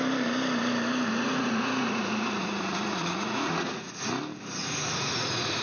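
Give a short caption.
A 2000 Ford Super Duty pickup's turbo-diesel V8 pulling a sled at full throttle.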